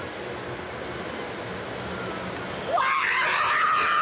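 Female hammer thrower's loud yell as she releases the hammer, starting about three seconds in with a sharp rise in pitch and then held, over a steady stadium crowd murmur.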